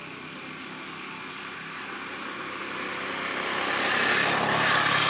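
A motor vehicle passing close by: its engine and road noise grow steadily louder over several seconds and are loudest near the end.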